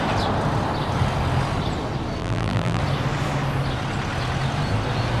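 Road traffic going past: a steady drone of car engines and tyres.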